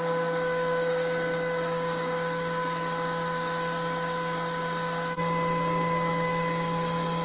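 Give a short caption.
DeWalt benchtop thickness planer running at a steady high-pitched whine, its fan-assisted chip ejector blowing shavings through the hose into a cloth dust bag.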